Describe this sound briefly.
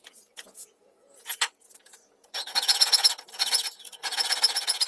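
Rasping scrape of an abrasive worked by hand against a rusty steel part clamped in a bench vise, in three long spells of rapid strokes with shorter strokes between. A faint steady hum sits underneath.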